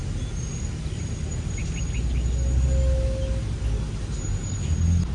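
Outdoor ambience of a low steady rumble with birds calling: long thin high whistles, and a quick run of short chirps about one and a half seconds in.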